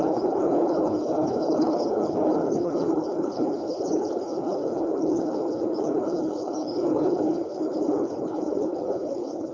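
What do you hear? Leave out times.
Steady rumbling roar of the Cumbre Vieja volcano's lava fountain, heard through a TV speaker.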